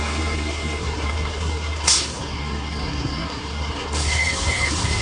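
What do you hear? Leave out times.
City transit bus with its diesel engine running as it pulls up and stands at a stop.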